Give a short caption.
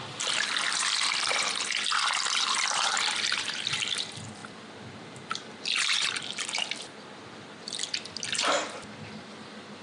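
Food being handled into a cooking pot: short knocks and rustles as a raw pork hock and whole vegetables are set in by hand.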